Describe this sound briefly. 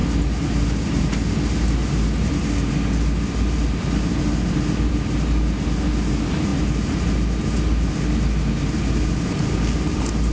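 Steady cabin noise of a Boeing 777-200ER taxiing: the engines running at low power over a wavering low rumble, with a faint steady whine above.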